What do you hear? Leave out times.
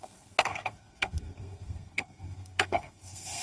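Irregular clicks and knocks from fishing tackle being handled while a fish is brought in.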